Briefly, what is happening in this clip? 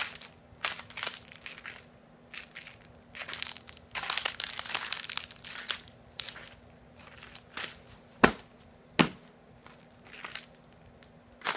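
Ice crunching and crackling in irregular bursts.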